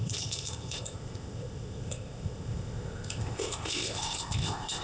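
Light clicks and faint metallic jingling as hands pinch off and roll dough against a steel bowl. They come in two short clusters with a quiet stretch between.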